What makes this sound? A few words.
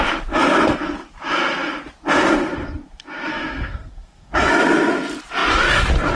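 breathing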